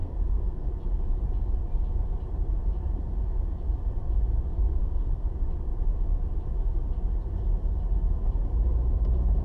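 Steady low rumble of a car driving slowly in traffic, heard from inside the cabin: engine and tyre noise with no distinct events.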